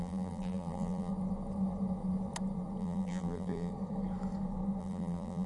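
Sticks burning in a rocket heater's feed chamber under strong draft: a steady low rushing noise, with one sharp crackle from the wood about two and a half seconds in.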